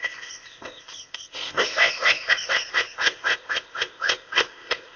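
A person laughing hard in a long run of short, rapid bursts, getting much louder about one and a half seconds in.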